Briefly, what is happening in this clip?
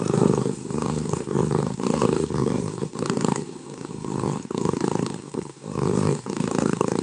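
Domestic cat purring noisily.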